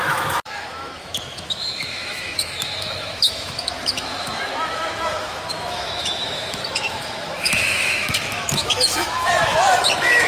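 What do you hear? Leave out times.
Live game sound from an indoor basketball gym: a ball bouncing on the hardwood court under a dense din of crowd voices.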